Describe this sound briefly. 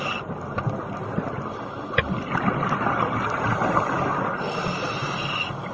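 Scuba diver breathing through a regulator underwater.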